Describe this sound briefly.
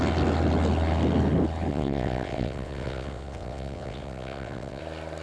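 Single-engine light aircraft's piston engine and propeller droning steadily on takeoff and climb-out, growing fainter as the plane climbs away.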